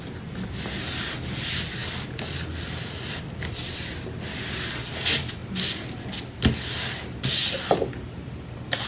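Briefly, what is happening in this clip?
Hands rubbing and smoothing patterned paper down onto cardstock: several strokes of dry paper-on-paper rubbing, with a few light taps in between.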